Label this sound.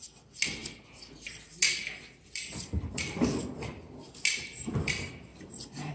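shears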